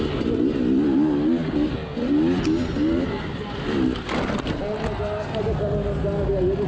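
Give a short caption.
Two-stroke enduro motorcycle engine at race pace, its pitch rising and falling constantly as the throttle is opened and shut.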